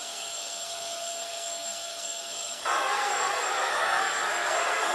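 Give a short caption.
Two 50 mm electric ducted fans on an RC car running: a steady rush of air with a thin whine.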